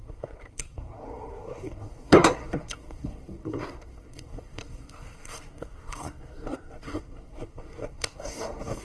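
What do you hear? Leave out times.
A person chewing pork trotter pieces with wet smacking and crunching at irregular intervals.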